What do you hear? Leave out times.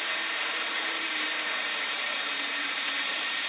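Makita angle grinder running steadily with an aluminum oxide sanding disc, sanding the cut end of a glass bottle, together with a shop vac drawing off the glass dust.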